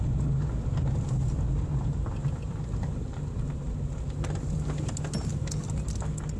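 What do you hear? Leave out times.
A car driving over a loose gravel and cinder track, heard from inside the cabin: a steady low engine and road rumble with a constant crackle of gravel under the tyres.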